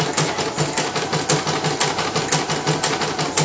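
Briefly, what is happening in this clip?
CNY portable computerized embroidery machine stitching a design, its needle bar running in a rapid, steady clatter of stitches. The machine had come in dead and is running again after repair.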